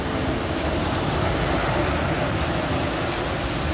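Ocean surf breaking on a sandy beach: a steady rush of waves.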